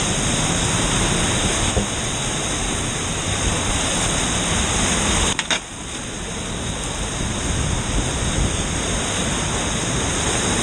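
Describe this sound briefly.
Whitewater rapids rushing and splashing around a kayak, heard close up through a GoPro camera.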